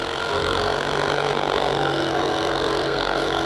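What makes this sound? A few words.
massage gun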